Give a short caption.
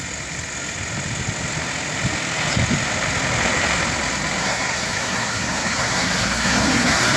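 Heavy diesel truck engine running steadily.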